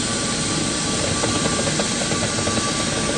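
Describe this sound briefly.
CNC cutting torch burning circles out of thick steel plate: the cutting jet hisses steadily, with a faint steady hum underneath.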